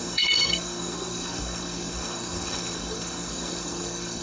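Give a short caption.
Frozen vegetable pieces being handled and dropped into a glass bowl.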